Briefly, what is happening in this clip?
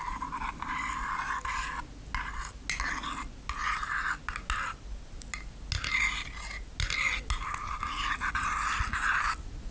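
Metal spoon stirring in a ceramic mug of hot chocolate, scraping round the inside with frequent small clinks.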